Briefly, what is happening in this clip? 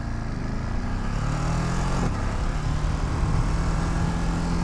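Ducati Monster's L-twin engine idling.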